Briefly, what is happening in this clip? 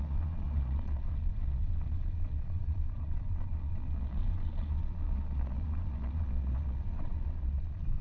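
ATV engine running steadily while riding a dirt trail, a loud low rumble that holds an even pitch, heard from the front of the vehicle.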